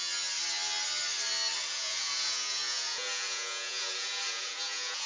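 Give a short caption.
Angle grinder with a cut-off disc slicing through a painted steel shelf panel, running steadily under load, its motor pitch wavering with the cut.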